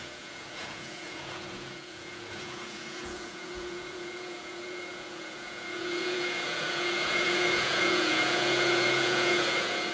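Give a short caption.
Carpet extraction machine's vacuum motors running with a steady whine as the cleaning wand is drawn across wet carpet, sucking up the water.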